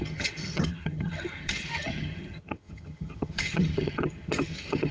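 Irregular sharp cracks and knocks, one to three a second, over a faint low steady hum.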